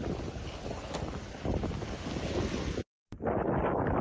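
Wind buffeting a phone's microphone on an open sailboat on the water: a loud, steady rumble that cuts off suddenly about three seconds in.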